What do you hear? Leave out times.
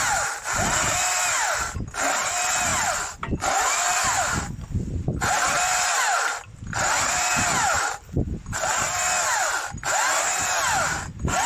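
Stihl MSA 200 C battery chainsaw run in about a dozen short bursts, cutting branches into firewood. Its electric motor's whine rises and falls in pitch within each burst as the chain bites into the wood.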